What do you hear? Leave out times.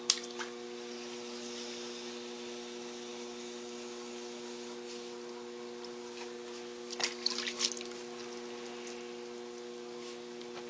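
Steady hum of an electric pottery wheel spinning, with a few brief wet squishes and clicks from hands and a rib working the wet clay pot.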